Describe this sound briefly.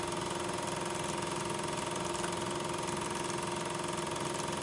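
Regular 8 mm film projector running during the transfer: a steady mechanical whir with a constant hum over hiss, unchanging throughout.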